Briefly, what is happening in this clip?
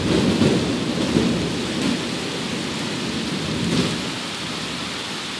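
Steady rain falling through a thunderstorm.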